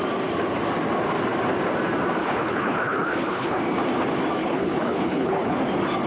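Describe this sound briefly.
Bombardier R62A subway train on elevated steel track approaching and pulling into the station.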